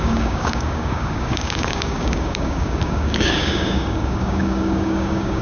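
Handling noise from a kraft paper pouch of loose herbal tea: a few light clicks and a brief rustle over a low steady rumble.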